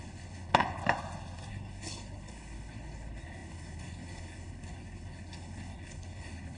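Gloved hands working raw egg into minced chicken in a glass baking dish: two sharp knocks about half a second in, then quiet hand-mixing over a steady low hum.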